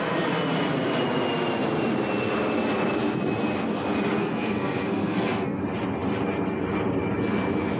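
Airbus A321 airliner's jet engines at takeoff thrust as it climbs out, a loud steady rush with a thin high whine that slowly falls in pitch as the plane draws away.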